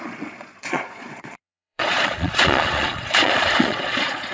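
Shallow pond water splashing and sloshing as bamboo bell-shaped fish traps are plunged down into it by people wading, with several sharp splashes. The sound cuts out briefly about one and a half seconds in and comes back louder.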